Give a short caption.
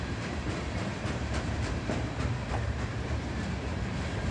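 Freight train's hopper and tank cars rolling past: a loud, steady rumble of steel wheels on the rails, with clickety-clack clicking from the wheels going over the track throughout.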